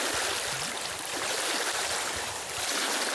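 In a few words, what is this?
lake waves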